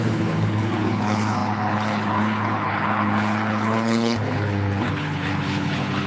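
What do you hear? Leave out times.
Racing touring-car engines, Seat Leóns among them, accelerating and braking through corners: a loud engine note that rises and falls with gear changes, changing abruptly a few times as one car gives way to another.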